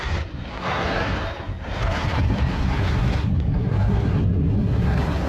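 Wind rumbling on the microphone of a fast-moving skier, with the hiss of ski edges carving groomed snow. The hiss swells and fades with each turn, about once a second.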